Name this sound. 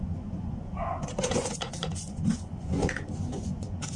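food handling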